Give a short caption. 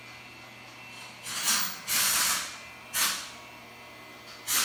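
Syil X7 CNC mill running with a steady hum and low rumble.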